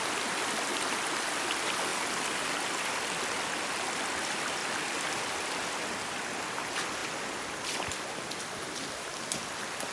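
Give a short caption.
Rain-swollen creek running.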